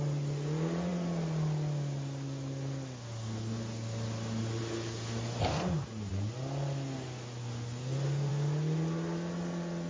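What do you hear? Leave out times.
Mercury outboard jet engine running under way.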